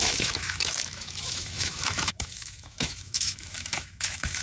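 Machete chopping into soil and cassava roots amid dry leaves and stems: irregular sharp knocks with crackling and rustling.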